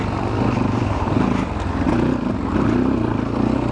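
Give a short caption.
Suzuki DR-Z400SM's single-cylinder four-stroke engine running as the bike is ridden, its revs rising and falling with the throttle.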